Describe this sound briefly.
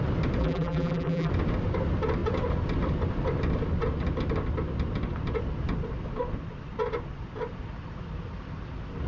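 Toyota 4Runner rolling slowly along a dirt and gravel track, heard from its hood with a steady low engine rumble and tyres crunching over stones and leaves.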